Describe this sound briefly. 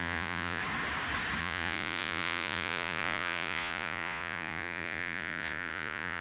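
Steady outdoor road-traffic noise with wind on the microphone.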